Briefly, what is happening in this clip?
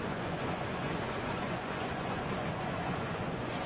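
A boat's engine running steadily with a low hum, under wind buffeting the microphone and the wash of rough sea.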